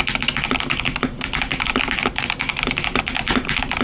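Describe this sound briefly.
Rapid, continuous typing on an Ikki68 Aurora mechanical keyboard fitted with Cow linear switches with UHMWPE stems, a silicone-dampened case and PBT keycaps.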